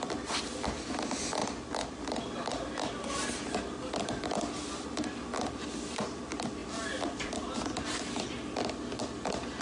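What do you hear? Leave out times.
Fast, uneven finger tapping.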